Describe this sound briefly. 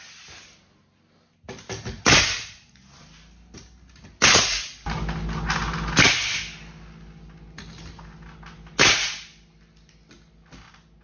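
Pneumatic nail gun firing single nails through OSB sheathing into the wall framing.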